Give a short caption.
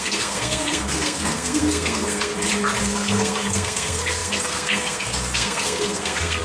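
Tap water running steadily into a bathtub.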